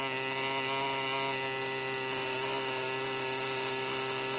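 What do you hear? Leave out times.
Pneumatic air scribe buzzing steadily as its vibrating stylus chips away rock matrix around a fossil crab in a concretion.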